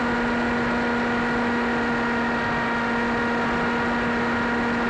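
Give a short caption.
Electric brushless motor and propeller of a Dynam Hawk Sky RC airplane running at a steady throttle in flight, heard from the plane's own onboard camera, as a steady hum of unchanging pitch over the rush of air.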